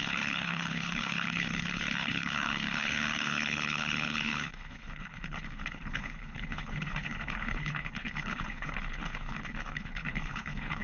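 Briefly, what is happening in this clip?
Vintage BMW motorcycle engine running at low road speed, heard close up from on the bike.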